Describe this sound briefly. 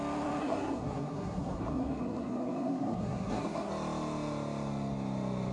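Race car engine heard from inside the cockpit under hard running on track.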